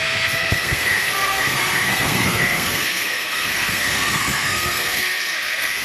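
Handheld angle grinder with a thin cutting disc cutting into a stainless steel railing tube, running steadily with a hissing grind from disc on metal.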